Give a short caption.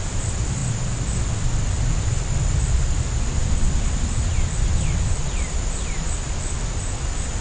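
Insects calling.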